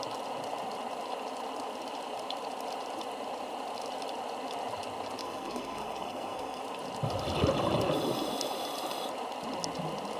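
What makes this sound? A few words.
scuba bubbles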